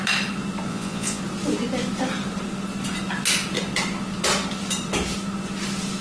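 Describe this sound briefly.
Gilafi kababs cooking in a pan on low heat: scattered sharp pops and clicks over a steady low hum.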